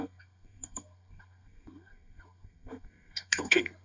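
A few sharp computer mouse clicks while browser tabs are being switched, over a faint steady low hum, with a quick cluster of clicks near the end.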